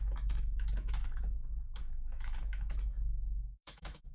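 Typing on a computer keyboard: a quick, uneven run of key clicks over a low hum, with a short pause near the end before a few more keystrokes.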